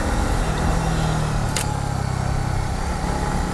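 Motorcycle engine running at a steady, even pitch while the bike rides along, with wind and road noise over it. A single sharp click about one and a half seconds in.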